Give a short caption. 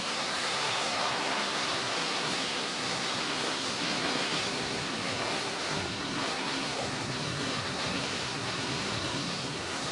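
High-pressure water spray from a washer wand, a steady hiss as the jet hits a motorcycle.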